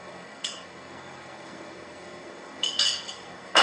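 Metal spoon clinking against a glass jar while paste is scooped out: one light clink about half a second in, a few more around three seconds in, and the loudest clink just before the end.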